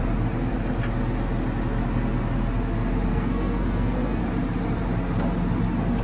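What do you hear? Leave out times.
JCB 4CX backhoe loader's diesel engine running under load as the front bucket works.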